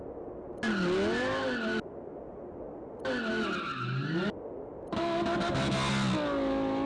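Supercharged Lamborghini Huracán V10 revving hard during burnouts and donuts, with its tires skidding and squealing. It comes in three loud, abruptly cut bursts, the engine pitch dipping and rising in each.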